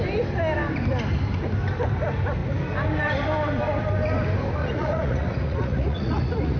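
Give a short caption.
A basketball bouncing on a hardwood gym floor during play, with people's voices calling and talking throughout.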